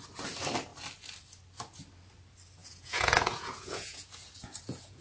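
Page of a hardcover picture book being turned by hand: faint paper rustles and swishes, the loudest a little past the middle.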